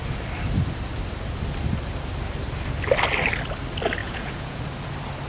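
Steady outdoor wind and water noise at the shore: a low rumble with hiss, plus a couple of brief faint sounds in the middle.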